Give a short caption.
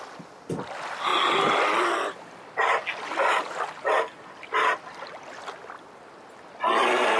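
Black bear huffing.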